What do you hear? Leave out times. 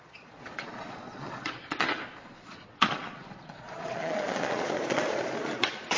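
Skateboard tricks: several sharp pops and landings of the board, with wheels rolling between them.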